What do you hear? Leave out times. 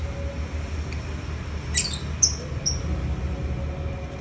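Lovebirds giving short, sharp, high-pitched chirps, about a dozen scattered through.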